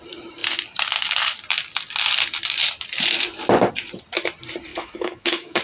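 Plastic bead packaging crinkling and rustling as it is handled, with a sharp knock about three and a half seconds in and a few lighter clicks.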